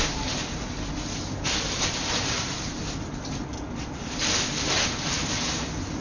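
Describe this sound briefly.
Silk saree fabric rustling softly as it is handled and folded.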